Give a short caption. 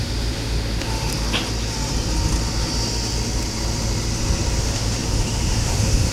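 JCB backhoe loader's diesel engine running steadily as the backhoe digs. It is a low, even drone that never stops.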